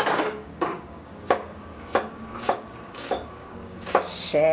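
Kitchen knife chopping onions on a cutting board: single sharp knocks at an even pace, about one every half second or so.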